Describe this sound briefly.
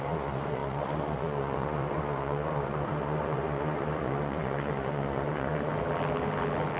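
Boeing 787-9 jet airliner's turbofan engines running at low power as it taxis onto the runway: a steady hum and whine with several held tones.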